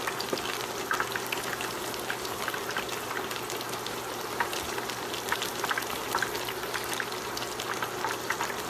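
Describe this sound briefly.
Flour-and-cornmeal battered green tomato slices deep-frying in hot oil: a steady sizzle dotted with many small crackles and pops.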